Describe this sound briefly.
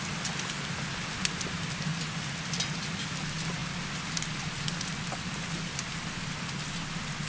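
Heavy rain falling steadily, with frequent sharp taps of single drops striking close by.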